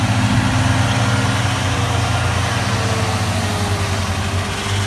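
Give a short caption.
Western Star truck's diesel engine running steadily at low revs.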